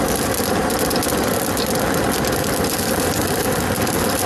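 Hot oil sizzling and crackling in a kadai as mustard seeds and urad dal fry, a steady sizzle with many small pops.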